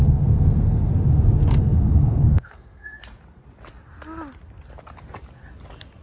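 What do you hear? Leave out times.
Car driving at road speed, heard inside the cabin as a loud, steady low rumble of road and engine noise.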